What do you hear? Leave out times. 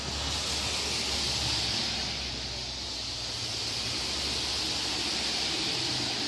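Cars passing on a rain-soaked road, their tyres hissing on the wet surface, swelling and fading as each car goes by over a low engine rumble, with steady rain.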